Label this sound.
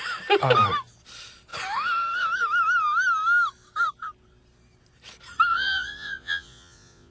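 wheezing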